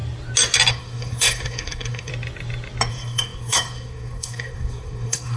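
Metal utensils clinking against a glass jar of sweet pickle relish and a glass bowl while the relish is dug out and scraped off. There are about eight sharp, separate clinks, the loudest about half a second in and again near three and a half seconds in.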